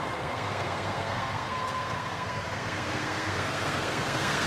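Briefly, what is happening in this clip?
Heavy trucks' diesel engines running.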